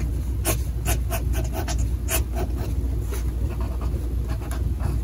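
Ink pen strokes scratching across sketchbook paper during freehand inking: about ten quick, short strokes at an irregular pace, faint over a low steady room hum.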